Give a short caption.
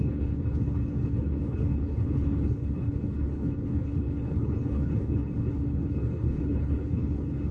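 Cabin noise of an Airbus A321 with CFM56-5B turbofan engines, heard inside the cabin beside the wing while climbing after takeoff: a steady, unbroken noise of engine and airflow with a constant low hum and a faint higher whine.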